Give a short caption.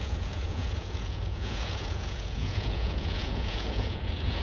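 Heavy rain beating on a moving car's windshield and body, heard from inside the cabin as a steady hiss over a constant low rumble of the car and the wind.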